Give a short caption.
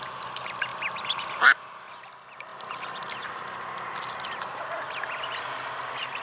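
Three-week-old ducklings peeping constantly as they feed, with a few louder duck calls.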